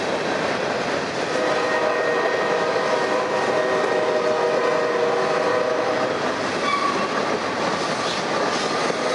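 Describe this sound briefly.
Quebec Gatineau Railway freight cars rolling past close by, wheels clattering over the rail joints.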